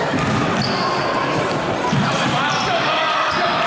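A basketball bouncing on a gym floor, a thud every so often with the loudest about two seconds in, over the steady chatter of spectators echoing in the hall. A few short high squeaks, typical of sneakers on the court, come through now and then.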